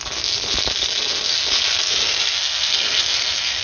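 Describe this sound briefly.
Mustard seeds sizzling and crackling in hot oil in a kadhai, a dense high hiss with fine popping.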